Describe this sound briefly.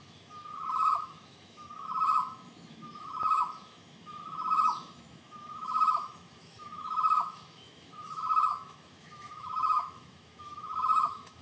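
Necklaced partridge calling.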